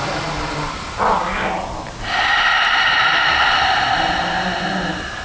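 A woman's slow, audible breathing during yogic breathing: a short in-breath a little over half a second in, then a long out-breath starting about two seconds in and fading away gradually.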